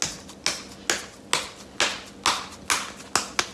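Hands slapping a ball of moist mashed potato between the palms to flatten it into a patty, sharp evenly spaced slaps about two a second.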